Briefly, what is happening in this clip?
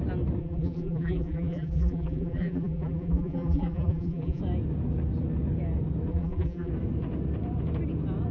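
Steady low rumble and hum of a passenger train, heard from inside the carriage, with faint voices over it.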